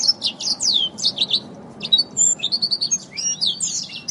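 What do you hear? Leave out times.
Zebra finches chattering and calling: a dense, rapid run of short high chirps that carries on almost without a break.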